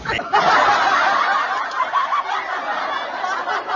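Many people laughing together, like an audience laugh track, cutting in suddenly about half a second in and carrying on steadily.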